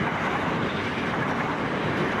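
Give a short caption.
Long freight train of container and steel wagons rolling past at speed.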